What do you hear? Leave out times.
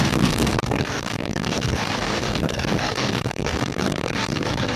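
Motorcycle running at road speed with heavy wind rush on the microphone.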